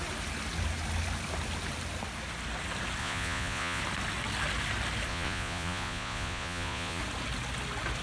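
Water from a fountain's concrete upper basin pouring in a thin sheet into a shallow pool below: a steady splashing trickle that cuts off near the end.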